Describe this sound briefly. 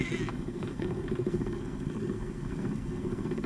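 A steady low whirr throughout.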